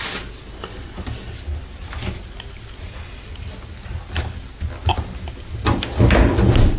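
Light rubbing and small clicks as a thin wooden strip is handled against a refrigerator door's bottom edge, then a few heavier knocks about six seconds in as the door is pushed closed onto the strip wedged in the gap.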